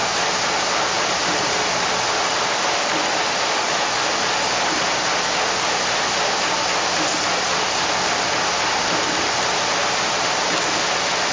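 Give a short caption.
Collated screw assembly machine and its screw bowl feeder running at full production speed: a loud, even, unbroken mechanical rush with a steady low hum beneath it.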